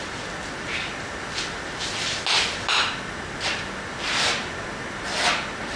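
Steel palette knife scraping and smearing acrylic paint across a stretched canvas: a series of short scraping strokes, the loudest two close together about two and a half seconds in, over a steady hiss.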